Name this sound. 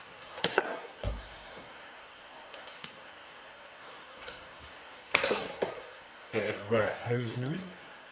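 pouring liquid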